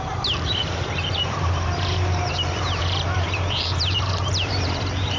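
Small birds chirping, with many short, quick sliding notes in overlapping calls, over a low steady hum.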